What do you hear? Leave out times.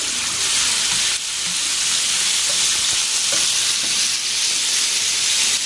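Slices of pork belly, beef and shrimp sizzling steadily on a hot electric grill pan.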